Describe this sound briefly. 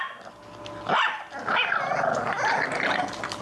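English bulldog puppies barking and yipping as they play, the calls coming almost without pause apart from a few brief gaps.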